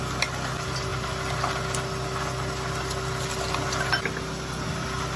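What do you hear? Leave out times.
Electric meat mincer running with a steady hum as raw chicken, green chillies and spice paste are pressed down its feed tube with a hand pusher and ground into kebab mince. Faint clicks and knocks come now and then.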